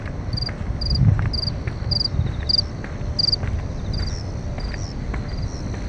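Field cricket chirping steadily, about two short pulsed chirps a second. A second, slightly higher-pitched cricket chirps alongside it in the last couple of seconds.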